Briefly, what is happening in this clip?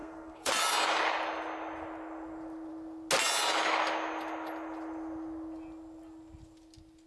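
Glock 23 pistol fired through a 9mm conversion barrel.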